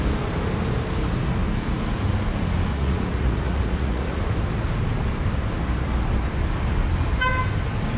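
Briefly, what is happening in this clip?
Street traffic at a town intersection: car engines running and passing in a steady low rumble.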